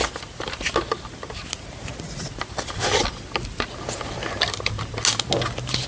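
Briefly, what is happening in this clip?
Plastic clicks and rattles of a Nerf Scout MK II blaster being handled as foam darts are pushed into its cylinder.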